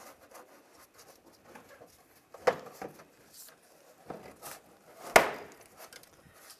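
Plastic inner fender liner of a Toyota Corolla being flexed and pulled away from the bumper by gloved hands, with rubbing and scraping and two sharp plastic snaps, about two seconds in and about five seconds in, the second the loudest.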